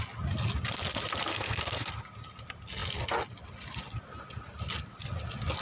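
Fine fishing net rustling and crinkling as hands pull a small fish free of the mesh, loudest for about a second shortly after the start.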